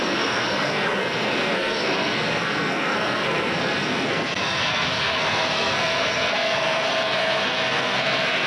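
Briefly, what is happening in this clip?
Steady jet noise from a Douglas EA-3B Skywarrior's twin turbojets as it flies low past the field and draws away.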